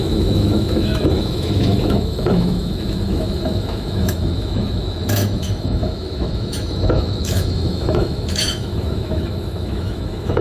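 Bombardier Flexity E-class tram rolling slowly round a curved depot track: a low rumble with a steady high squeal from the steel wheels on the curve, and several sharp clicks and clunks from the running gear.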